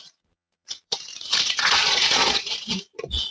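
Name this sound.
card pack wrapper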